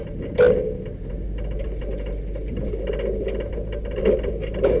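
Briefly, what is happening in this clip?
Pickup truck crawling over a rocky dirt trail: a low, steady engine drone with frequent knocks, clatters and rattles as the vehicle jolts over the rocks.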